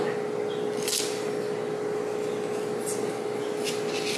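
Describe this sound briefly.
Cut paper and card being handled and pressed into place.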